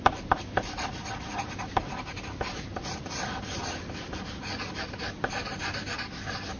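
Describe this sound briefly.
Mechanical pencil sketching on paper: graphite scratching across the sheet in quick, irregular strokes.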